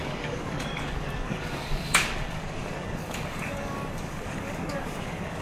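Busy pedestrian street ambience: footsteps on the pavement and passers-by talking indistinctly, with one sharp click about two seconds in.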